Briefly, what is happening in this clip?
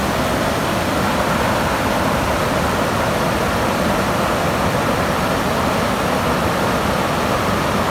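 Waterfall and rapids, water rushing over rocks in a steady, even rush.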